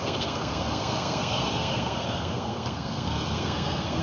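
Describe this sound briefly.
Steady city traffic of many small motorcycle taxis, with some cars and minibuses, running and passing close by.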